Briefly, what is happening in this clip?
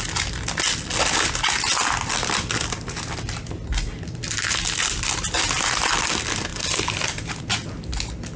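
Trading-card boxes and foil packs being torn open by hand.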